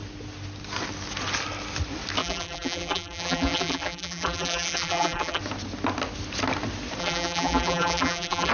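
Paper wrapper crinkled and rustled by hand: a long run of irregular crackles and rustles, with the sharpest crinkles near the end.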